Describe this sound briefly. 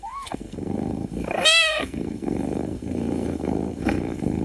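Kitten purring faintly while being stroked, with about five short, high mews, each rising and falling in pitch.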